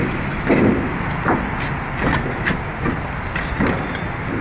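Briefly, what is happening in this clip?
Wind rushing over the microphone, with scattered knocks and clatters.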